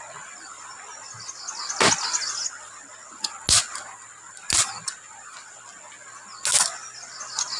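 Dry sticks cracking sharply as they are broken, four loud snaps a second or two apart, the last one doubled.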